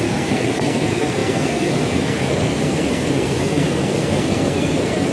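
Steady rushing of a flowing rocky stream, with one brief click about half a second in.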